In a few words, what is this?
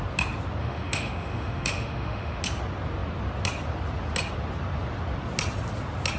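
hammer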